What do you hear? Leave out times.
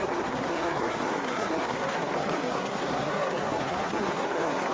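EN57 electric multiple unit running at speed: a loud, steady rush of air and wheel-on-rail rolling noise.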